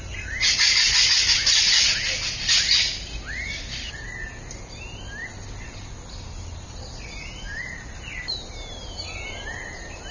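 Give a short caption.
Many small birds chirping and calling in a morning chorus.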